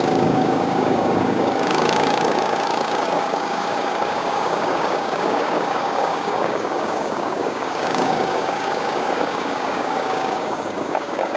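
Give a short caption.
Go-kart's small engine running steadily as the kart laps the track, its pitch sagging and picking up again a couple of times, with wind rumbling on the microphone in gusts.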